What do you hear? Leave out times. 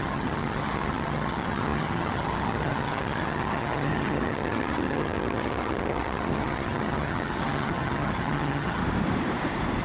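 Airbus A330-302's twin turbofan engines (GE CF6-80E1) on the landing rollout: a steady rushing jet noise as the airliner decelerates to taxi speed.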